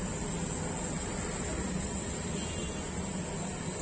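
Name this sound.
traffic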